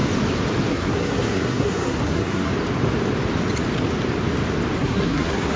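Steady low outdoor background rumble with a few faint, very high chirps from small birds scattered through it, and a couple of faint light rustles.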